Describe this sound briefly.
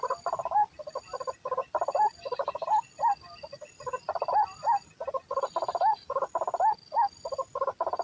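White-breasted waterhen (ruak-ruak) calling.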